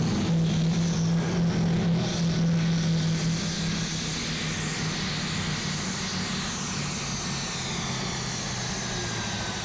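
Green Oliver pulling tractor's diesel engine running hard under full load while dragging a weight-transfer sled, black smoke pouring from the stack. The engine noise is loud and steady, with a high whine that falls in pitch near the end.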